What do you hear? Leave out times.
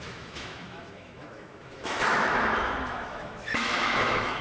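Squash rally.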